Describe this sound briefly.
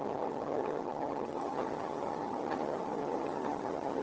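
Steady running noise of a moving train, with a few faint clicks scattered through it.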